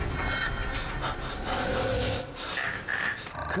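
Several quick, heavy panting breaths and gasps of frightened people, easing off after about two and a half seconds.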